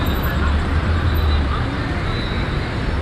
Ville Nouvelle, Tunis, Tunesien - tunis, place du 14 januar 2011
At the place du 14 januar 2011, a big traffic circle, on an early afternoon.
The sound of dense street traffic and the whistles of two policemen.
international city scapes - social ambiences and topographic field recordings